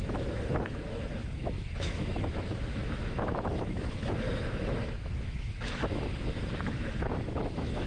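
Wind buffeting the microphone while a Trek Roscoe 9 mountain bike is ridden along a dirt trail: a steady, loud low rumble with scattered clicks and knocks.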